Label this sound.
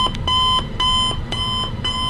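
phone alarm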